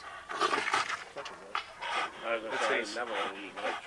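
A dog growling and breathing hard while it holds a bite on a man's arm through a truck's open window, with faint voices around it.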